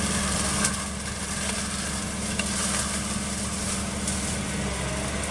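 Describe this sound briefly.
Volvo wheeled excavator running steadily while its boom-mounted flail mower head chews through hedge branches.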